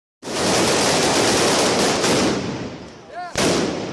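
A string of firecrackers laid along the street going off in very rapid succession, a dense continuous crackle of bangs like machine-gun fire. It starts about half a second in and thins out toward the three-second mark, with a short shout in the lull, then a fresh loud burst just before the end.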